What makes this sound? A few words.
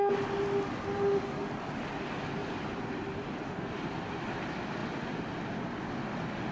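ship horn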